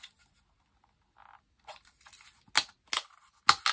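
Clear plastic packaging being handled and pulled at: faint crinkling, then a handful of sharp plastic clicks in the second half.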